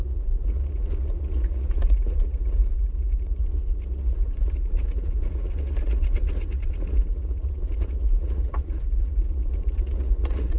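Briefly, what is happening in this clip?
Toyota Land Cruiser HDJ80's 4.2-litre straight-six turbo-diesel running steadily under way on a rough gravel track, heard from inside the cab as a deep, even rumble. A few sharp knocks from stones hitting the underside come through.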